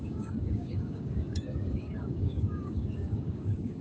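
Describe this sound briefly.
Airliner cabin noise on descent with the flaps extended: a steady low rumble of engines and airflow, with a few faint clicks.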